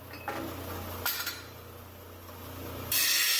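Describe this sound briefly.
Stationary disc sander grinding the edge of a steel plate.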